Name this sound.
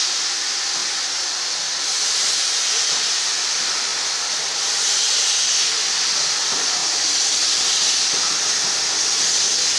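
steam locomotive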